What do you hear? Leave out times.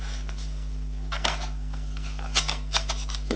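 A CD, its card case and its paper booklet being handled.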